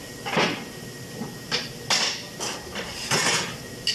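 Hand tools and metal parts knocking and clattering against the car's cowl during work on the wiper linkage: about six separate sharp knocks spread over four seconds, the first the loudest.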